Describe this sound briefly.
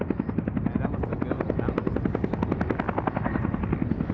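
Four-engine turboprops of C-130J Super Hercules transports running at taxi power.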